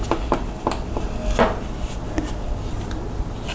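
Scattered light clicks and knocks of hands handling something, the loudest about one and a half seconds in.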